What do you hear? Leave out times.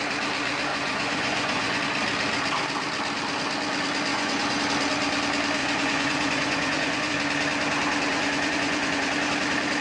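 Water-cooled generator-set engine running steadily at speed while the generator puts out about 220 volts.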